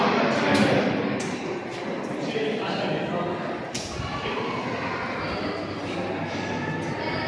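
Indistinct voices echoing along a school corridor, with a few sharp clicks scattered through.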